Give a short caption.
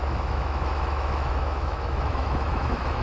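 A heavy vehicle engine running steadily under way, a deep even rumble that does not let up.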